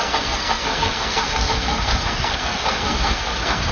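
Vauxhall Corsa's engine idling steadily as the donor car in a jump start, a low even rumble.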